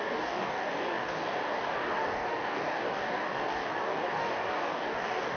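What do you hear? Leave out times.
Steady running noise of a stationary Class 150 diesel multiple unit idling at a station platform, with a faint steady whine and a few light clicks.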